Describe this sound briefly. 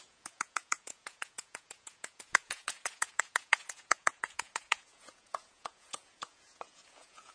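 Wooden pestle knocking into a coconut-shell mortar, pounding chili and salt.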